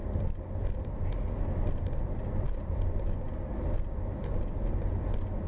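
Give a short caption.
A car in motion heard from inside the cabin: steady low rumble of the engine and tyres on the road, with many small ticks and rattles throughout.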